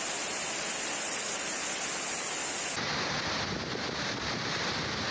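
Heavy rain and hail falling in a steady hiss. About three seconds in it switches abruptly to the rush of floodwater running down a street, with wind rumbling on the microphone.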